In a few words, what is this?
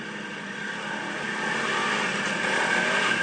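ATV engine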